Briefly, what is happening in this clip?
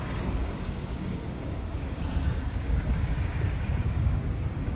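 Road traffic rumbling steadily on a busy street.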